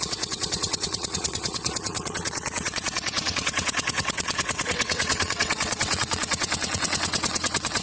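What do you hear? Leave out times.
Small irrigation pump engine running steadily on LPG from a gas cylinder, with a fast, even firing beat.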